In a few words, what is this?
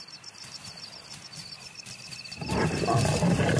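lion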